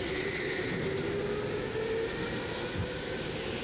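Electric go-karts running around an indoor track: a steady motor whine over the echoing hum of a large hall, with a short low thump about three seconds in.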